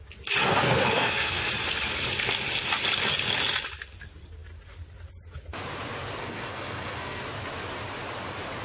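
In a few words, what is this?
water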